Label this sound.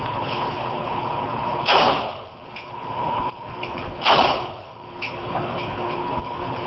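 rifle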